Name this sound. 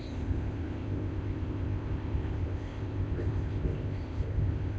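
rumble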